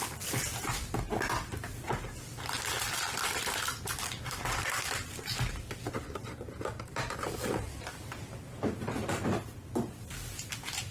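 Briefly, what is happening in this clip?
Foil wrappers of Panini Chronicles baseball card packs crinkling and tearing as they are ripped open by hand, in irregular bursts.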